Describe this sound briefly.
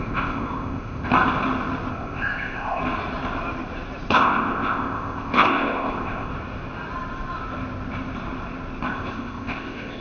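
Padel rally: irregular, sharp knocks of the ball struck by paddles and bouncing off the court and glass walls, echoing in a large indoor hall, with voices in the background.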